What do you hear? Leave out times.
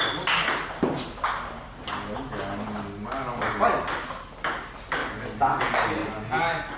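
Table tennis ball repeatedly clicking off rubber-faced bats and bouncing on the table during rallies, short sharp pings at an irregular pace, with people talking and the score being called.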